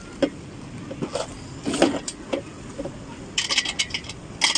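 Metal-framed computer table being assembled by hand: scattered knocks and taps as the wooden board and steel frame parts are handled, with two short bursts of metallic jingling near the end.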